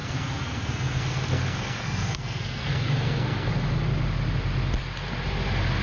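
Steady low mechanical rumble, like an engine running, with a noisy hiss over it; it grows louder about halfway through, with a single click just before.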